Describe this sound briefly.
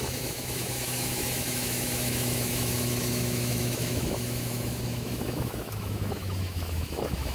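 Motorboat engine running steadily under way, with wind and water rushing past.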